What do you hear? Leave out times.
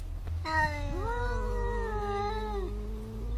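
Domestic cats in a standoff, caterwauling.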